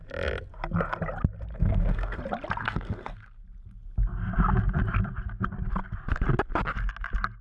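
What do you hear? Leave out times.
Water sloshing and knocking around an underwater camera beside a kayak, loud and irregular.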